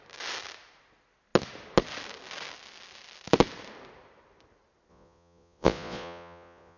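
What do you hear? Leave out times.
Original's Brutal Box, a 76-shot 30 mm consumer firework cake, firing.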